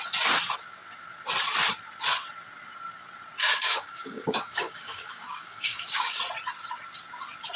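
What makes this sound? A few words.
frying garlic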